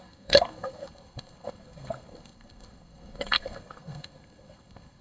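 Muffled sound heard by a camera held underwater: two sharp knocks about three seconds apart, the first the louder, with faint squeaky, wavering sounds between.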